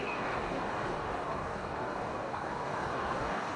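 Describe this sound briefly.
Steady wash of sea surf against a rocky shore, with a few faint high gliding calls of a bird now and then.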